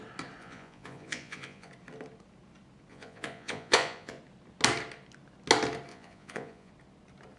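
LEGO plastic bricks and plates clicking and clattering as they are handled and pressed together, in irregular sharp clicks, with three louder snaps about halfway through.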